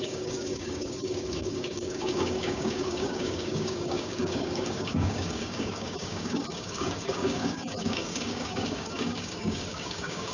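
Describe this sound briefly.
Kitchen sink tap running steadily.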